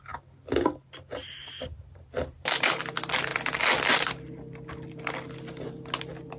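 Clear plastic cookie bag crinkling and tearing as it is opened, loudest for about a second and a half starting two and a half seconds in, then lighter scattered crinkles as the bag is handled.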